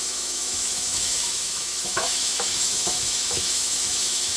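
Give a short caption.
Sliced carrots and onion, later with zucchini, sizzling in butter and oil in a nonstick frying pan, with a spatula stirring and knocking against the pan in scattered sharp clicks.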